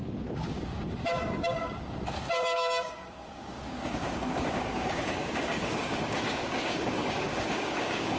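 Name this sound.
train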